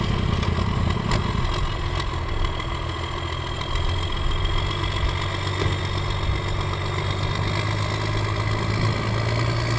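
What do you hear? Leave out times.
Off-road vehicle engine running at low revs.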